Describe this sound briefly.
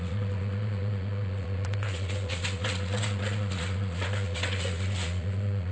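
A steady low hum throughout, with several short flurries of clicks and crackles from a kitten playing: balls rattling in a plastic ball-track tower toy and a plastic sheet crinkling.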